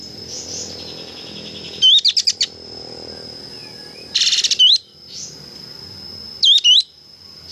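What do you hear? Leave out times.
Songbird tutor recording of the kind used to train caged magpie-robins.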